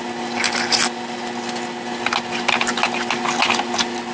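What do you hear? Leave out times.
Scattered small clicks and taps of small hardware being handled on a workbench: a set screw taken from a plastic parts organizer and fitted into a 3D-printed rotor.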